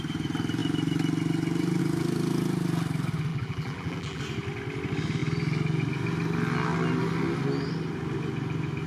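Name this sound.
engine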